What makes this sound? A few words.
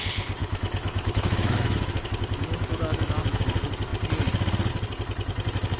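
motorcycle engine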